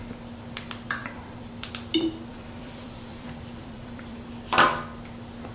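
A TV being switched over with its remote: a faint steady hum under a few short menu clicks with brief high blips, about one and two seconds in, then a short rush of noise near the end as the new channel comes up.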